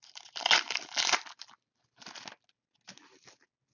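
Trading-card packaging crinkling and tearing as packs and cards are handled, in three short rough bursts, the first and loudest lasting about a second and a half.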